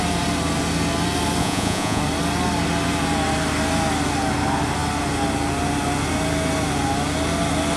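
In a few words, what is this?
chainsaw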